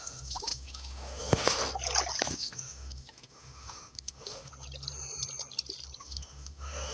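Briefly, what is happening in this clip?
Small splashes and drips of shallow water stirred by a hand at the water's edge, with scattered short knocks.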